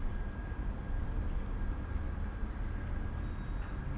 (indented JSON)
{
  "title": "Hunte, balance train bridge, Oldenburg, Deutschland - ships passing-by, train bridge closes",
  "date": "2016-02-27 15:25:00",
  "description": "train bridge over the river Hunte. The bridge has a special construction to open for ships to pass through (german: Rollklappbrücke). Sound of ships, a warn signal, bridge swinging back to it's normal position, cyclists and pedestrians crossing.\n(Sony PCM D50, Primo EM172)",
  "latitude": "53.14",
  "longitude": "8.23",
  "timezone": "Europe/Berlin"
}